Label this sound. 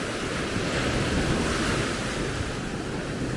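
ocean waves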